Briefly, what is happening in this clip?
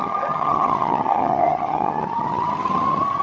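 Several police escort sirens sounding together as a motorcade passes.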